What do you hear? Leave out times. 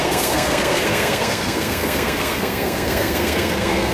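Freight train cars rolling steadily past at close range: a continuous rumble of steel wheels on the rails with clickety-clack as the trucks cross the rail joints.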